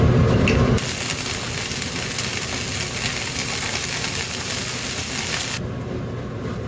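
Shrimp sizzling in hot oil in a frying pan: a loud, even hiss that starts about a second in after a lower rushing noise, and drops sharply to a softer sizzle near the end.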